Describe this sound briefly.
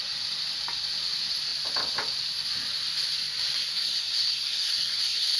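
Raw minced meat frying in oil with sliced onions in a pan.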